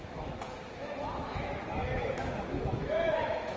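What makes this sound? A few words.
crowd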